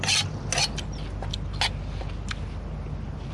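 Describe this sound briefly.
Thin metal utensil scraping and clicking against a small titanium camp pan as cooked greens are picked from it: a string of short, irregular clicks and scrapes, over a steady low rumble.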